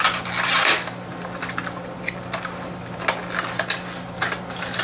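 A lure's retail box being opened by hand: a run of irregular light clicks and rustles of cardboard and plastic packaging, busiest and loudest in the first second.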